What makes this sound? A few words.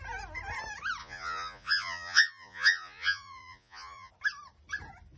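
puppy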